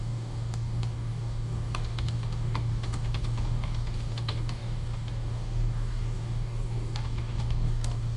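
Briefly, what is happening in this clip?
Typing on a computer keyboard.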